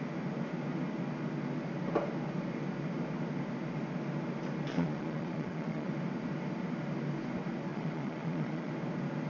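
Steady fan-like hum of workshop ventilation, with two short knocks about one and a half and four and a half seconds in, like things being set down or a drawer at the tool chest.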